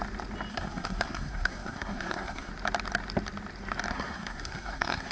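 Motorcycle riding through heavy rain: raindrops striking the rider's camera and helmet in many sharp scattered taps over the bike's steady engine hum and wet road noise.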